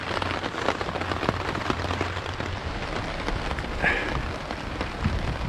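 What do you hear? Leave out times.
Rain pattering steadily on a tarp overhead, a dense mass of small drop ticks, with a low wind rumble underneath.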